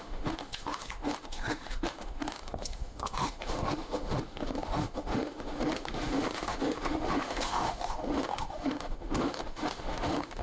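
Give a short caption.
Frozen ice being bitten and chewed close to a clip-on microphone, a dense crackly crunching throughout. The ice chunk also scrapes against the glass bowl as it is dipped and scooped through passion fruit pulp.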